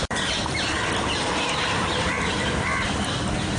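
Birds calling faintly, a scatter of short calls over a steady low background noise.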